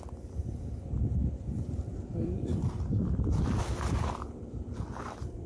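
Footsteps crunching irregularly on gravel as the person filming walks, with rumble and rubbing from the handheld phone's microphone. A louder scraping stretch comes just past the middle.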